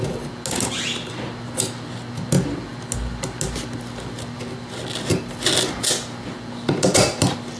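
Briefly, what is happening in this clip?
Irregular clicks and taps of small metal parts and an Allen key being handled against a paintball marker's frame, scattered through with several sharper knocks, over a faint steady hum.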